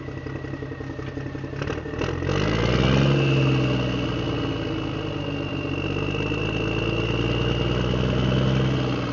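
A vehicle engine running. It revs up about two seconds in, then runs steady.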